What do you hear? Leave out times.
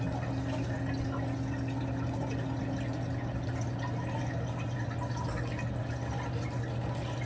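Running water of a reef aquarium's circulation: a steady trickling, splashing wash of water with faint drips, over a steady low hum.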